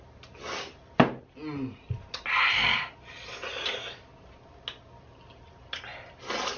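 A person hissing in and blowing out sharp breaths through the mouth several times while eating extremely hot chicken wings, with a short vocal sound and a few clicks from plates and handling.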